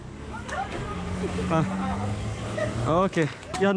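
A motor vehicle going by on the road, a steady low engine hum that drops in pitch about two seconds in, under people talking close by.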